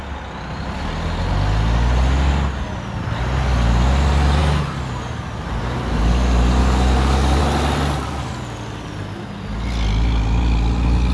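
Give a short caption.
Straight-piped diesel dump truck engines: a loud exhaust note that rises and drops in steps as the truck pulls through its gears.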